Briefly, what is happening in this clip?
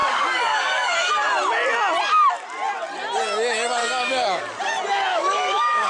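Excited crowd of many voices screaming, shouting and cheering at once at close range, celebrating a win.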